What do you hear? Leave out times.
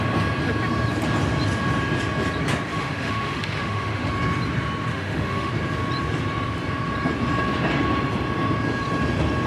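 BNSF double-stack intermodal train's well cars rolling past, wheels clicking over the rail joints.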